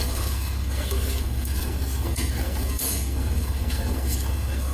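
A wooden spatula stirring thick curry gravy in a clay pot, with one sharp knock of the spatula against the pot about three seconds in, over a steady low hum.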